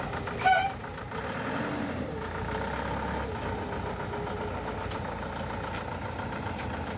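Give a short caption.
Thaco Forland diesel dump truck loaded with bricks.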